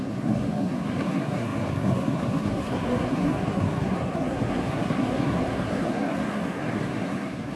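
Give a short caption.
Ocean surf breaking and washing up a sandy beach as a steady rush of noise.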